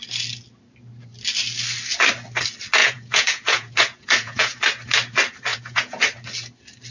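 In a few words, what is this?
pepper grinder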